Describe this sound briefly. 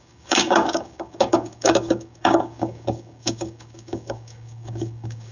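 Hand ratchet driving a 12 mm swivel socket on extensions, loosening intake manifold bolts.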